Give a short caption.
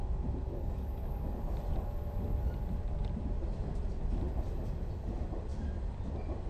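Running sound of a JR 115 series electric train, heard inside the car: a steady low rumble of the train travelling along the track.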